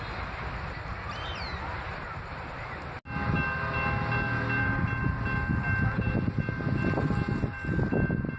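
A steady outdoor hiss with one brief bird call gives way abruptly, about a third of the way in, to a train horn sounding a long, steady chord over a low rumble.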